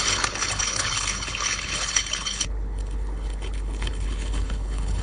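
Dry penne pasta sliding out of a glass bowl and pattering into a pot of water: a soft rattling hiss of many small ticks that stops about two and a half seconds in, leaving only a faint low hum.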